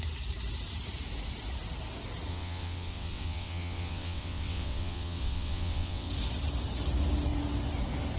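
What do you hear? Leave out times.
Chicken skewers sizzling over a charcoal grill: a steady hiss.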